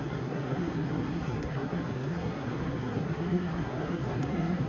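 Steady mechanical hum and rumble of background machinery, with a few faint light clicks over it.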